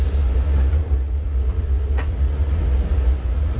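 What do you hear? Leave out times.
Cab of a class 189 (Siemens ES64F4) electric locomotive under way: a steady low rumble with a whine that creeps slowly up in pitch.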